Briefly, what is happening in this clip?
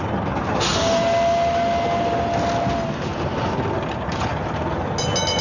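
Dark-ride car rumbling and clattering along its track.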